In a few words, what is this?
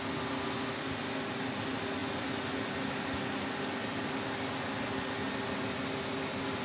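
milling machine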